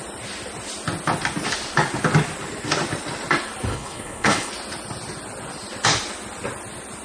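Small clicks and knocks of plastic and metal parts being handled on a copier's fuser unit: a scatter of light taps, then two sharper clicks in the second half.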